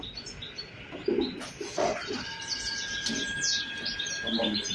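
Small birds chirping and twittering continuously in high, quick repeated notes, with a single sharp click about two seconds in and a steady high tone that sets in just after it.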